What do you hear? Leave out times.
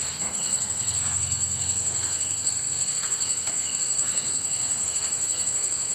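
A chorus of crickets trilling steadily at a high pitch, with a faster pulsing chirp beneath it. Underneath runs a soft even hiss of light rain with scattered faint drips.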